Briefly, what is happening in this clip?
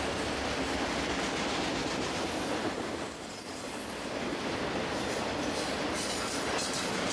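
Freight train of multilevel autorack cars rolling steadily past close by: continuous wheel and rail noise with a clickety-clack.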